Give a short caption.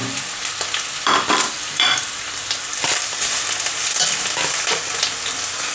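Chopped onion and green chillies sizzling in hot oil in a wok while a spatula stirs them, scraping and knocking against the pan in irregular strokes over a steady sizzle. The onions are being lightly sautéed until soft.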